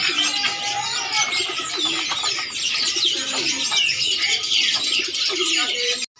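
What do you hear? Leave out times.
Dense chorus of many caged birds chirping and twittering over one another.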